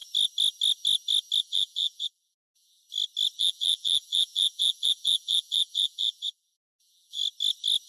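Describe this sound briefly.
An insect stridulating.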